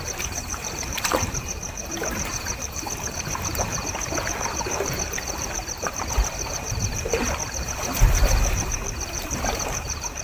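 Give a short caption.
Small waves lapping at a lakeshore at night, under a steady, high, rapidly pulsing chorus of night insects, with a few soft knocks.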